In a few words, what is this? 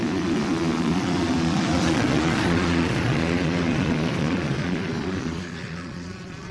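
motorcycles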